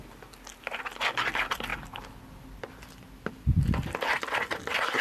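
Metal spoon stirring thick instant mashed potato in a plastic pot: soft sticky scrapes with small clicks of the spoon against the pot, and a dull low thump a little under four seconds in.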